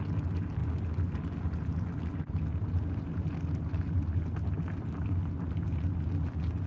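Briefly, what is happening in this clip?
Chicken and vegetable curry soup bubbling steadily as it simmers in the pan, a dense, even crackle over a steady low hum.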